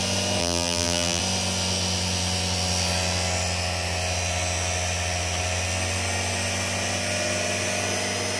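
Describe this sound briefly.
A bench-mounted electric motor spins a Jawa/ČZ motorcycle dynamo under electrical load. It makes a steady motor whine over a low hum, with the pitch shifting slightly a few times.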